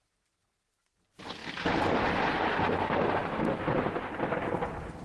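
Silence, then about a second and a half in a thunderclap breaks over rain, crackling at first and then slowly fading into a rolling rumble.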